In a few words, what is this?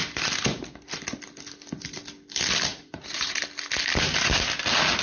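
plastic wrap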